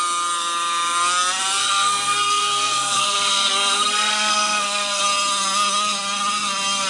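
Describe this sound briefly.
Small engine idling with a fast, even ticking.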